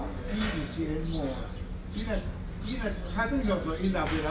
Zhongzheng, Keelung - Old people
A group of old men sitting outside the community center chat Sony PCM D50 + Soundman OKM II